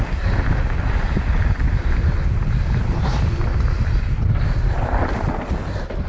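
Wind buffeting the microphone of a mountain bike ridden quickly down a dirt singletrack, over the steady rumble and chatter of knobby tyres rolling on the trail. It eases a little near the end.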